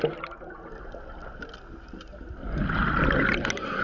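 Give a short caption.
Scuba diver breathing through a regulator underwater.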